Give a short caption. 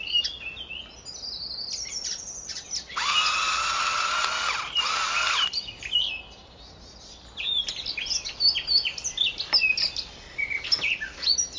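Songbird singing a varied run of short chirps and warbled phrases.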